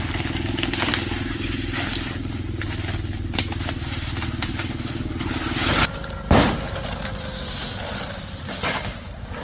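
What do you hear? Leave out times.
Machete work in forest undergrowth: leaves and fronds rustling as someone moves through the brush.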